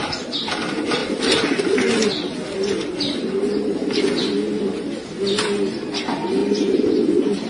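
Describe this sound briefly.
Domestic fancy pigeons cooing continuously in overlapping low, wavering calls, with scattered sharp clicks.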